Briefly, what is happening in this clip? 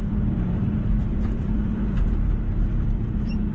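Semi truck's diesel engine running at low road speed, heard inside the cab as a steady drone whose pitch wavers a little as the truck slows and turns.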